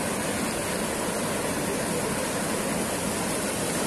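A river in flood, its muddy water rushing fast over a wide channel: a steady, even rush of turbulent floodwater.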